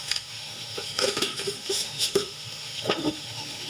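Wooden spatula stirring pork belly in a stainless steel wok, scraping and knocking against the pan several times from about a second in to near the end, over a steady sizzle.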